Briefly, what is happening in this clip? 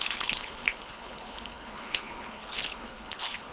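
Wooden chopsticks tossing and mixing noodles through thick black bean sauce in a bowl, making a dense run of wet, sticky squishing sounds.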